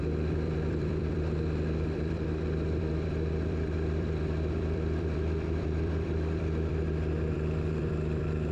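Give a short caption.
John Deere 1025R compact tractor's three-cylinder diesel engine running at a steady, unchanging speed while driving its 47-inch snowblower.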